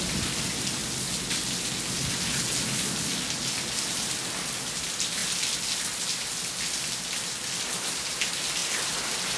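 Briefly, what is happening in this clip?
Steady rain falling through a thunderstorm.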